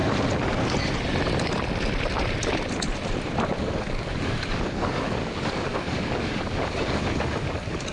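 Wind noise on the action-camera microphone of a mountain bike riding along a dirt road, over a steady rumble of the tyres on the packed dirt. Scattered small clicks and rattles from the bike come through.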